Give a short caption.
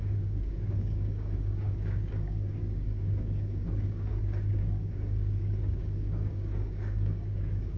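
Dishwasher running mid-cycle: a steady low hum with faint, irregular ticks scattered through it.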